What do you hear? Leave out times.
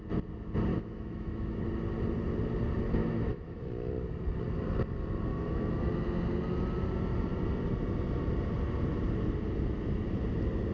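Motorcycle engines running at road speed in a group, with heavy wind rush on the bike-mounted camera. The engine tones hold and shift in pitch.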